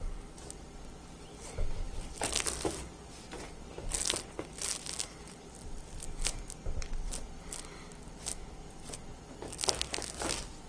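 Hands pressing, rolling and dragging a gluten-free multigrain sourdough dough across a flour-dusted countertop: short, irregular scrapes and rustles as the dough and palms slide over the flour.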